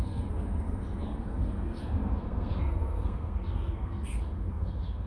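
Small birds chirping over and over in the background, over a steady low rumble.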